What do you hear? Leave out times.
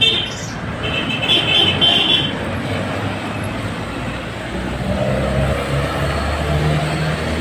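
Street traffic heard while riding a bicycle.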